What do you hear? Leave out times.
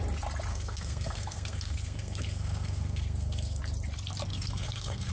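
Water trickling and lapping over a low steady rumble.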